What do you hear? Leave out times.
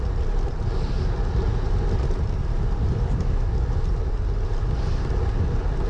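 Steady low wind rumble on a handlebar-mounted action camera's microphone, mixed with a road bike's tyres rolling on tarmac, with a few small clicks and rattles from the bike.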